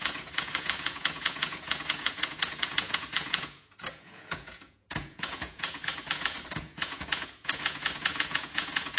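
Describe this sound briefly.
Erika model 30 manual portable typewriter being typed on.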